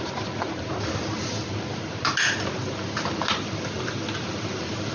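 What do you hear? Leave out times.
Wooden spatula stirring and scraping bubbling liquid in a metal wok.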